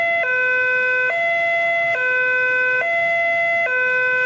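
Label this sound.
crossing siren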